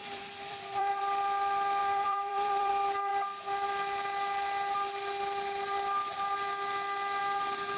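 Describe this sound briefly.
CNC router spindle running with a steady high whine over the hiss of its small bit cutting through an MDF sheet. The whine dips briefly a few times as the cut changes.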